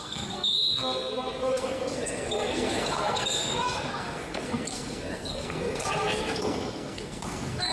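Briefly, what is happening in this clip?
Basketball game in a gym: a ball bouncing on the hardwood court amid players' and coaches' indistinct shouts, with the echo of a large hall.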